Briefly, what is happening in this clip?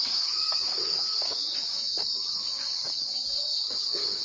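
Steady high-pitched drone of an insect chorus, crickets or cicadas.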